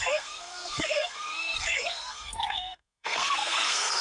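Cordless drill with a long auger bit boring bolt holes through a wooden fence post, its motor whine dipping and rising in pitch as the bit loads up and frees. The drilling breaks off briefly about three seconds in, then resumes.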